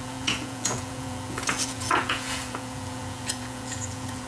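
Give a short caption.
A few light metal clicks and taps as a soldering iron and small screwdriver work the wire terminals on a small DC motor's end-cap circuit board, over a steady low electrical hum.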